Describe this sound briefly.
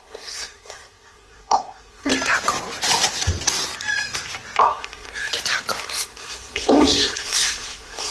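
A foam takeout box handled on a wooden table, with scattered sharp knocks and clicks.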